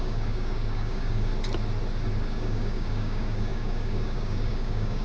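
A steady low hum, like a fan or motor running, with one faint click about a second in.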